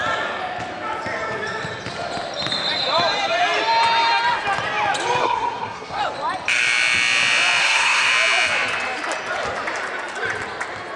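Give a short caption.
Gym noise at a youth basketball game: shouting and cheering voices with a basketball bouncing on the hardwood, echoing in a large hall.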